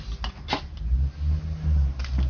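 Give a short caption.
Plastic casing parts of a small portable radio being handled and fitted together: irregular clicks and taps of hard plastic.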